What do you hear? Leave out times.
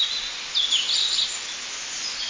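Birds chirping against a faint, steady hiss of open-air ambience.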